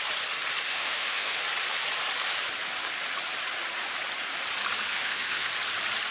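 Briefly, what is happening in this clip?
Rushing water of a fast, rocky stream: a steady loud hiss that steps suddenly louder and quieter several times.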